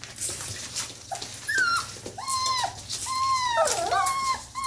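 Norwegian Buhund puppies, four and a half weeks old, whining: about half a dozen short, high whines, some dropping in pitch at the end, starting about one and a half seconds in and coming closer together toward the end.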